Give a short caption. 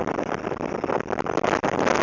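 Steady rushing road and wind noise of a car driving at highway speed, heard from inside the car.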